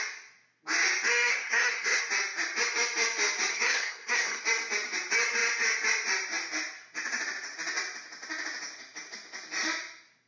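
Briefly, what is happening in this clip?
Echo Timber single-reed duck call blown in runs of rapid quacks, with short pauses between them. The longer runs fall in pitch toward their ends.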